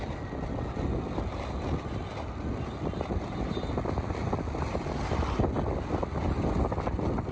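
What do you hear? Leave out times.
Steady rumble of a moving vehicle on the road: engine and road noise mixed with wind buffeting the microphone.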